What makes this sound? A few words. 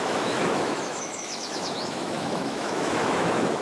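ocean surf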